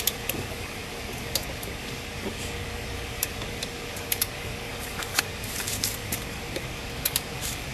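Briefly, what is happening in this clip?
Scattered small metallic clicks and clinks of a steel socket being worked onto a wheel lug nut and a torque wrench being fitted to it, over a steady low hum.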